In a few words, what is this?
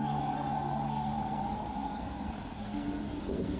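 drone music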